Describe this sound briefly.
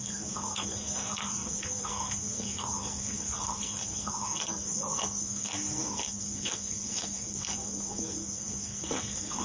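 Close-up chewing and crunching of raw onion and okra.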